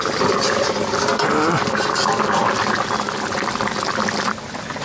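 Curry simmering in an iron kadai under a steel plate lid, with a steady crackling bubble. About one and a half seconds in comes a sharp metallic clink that rings briefly. Near the end the lid is lifted off and the bubbling drops quieter.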